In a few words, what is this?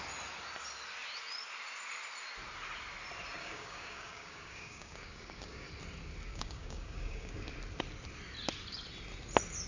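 stream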